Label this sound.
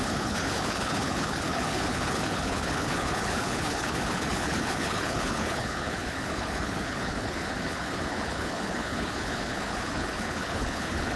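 waterfall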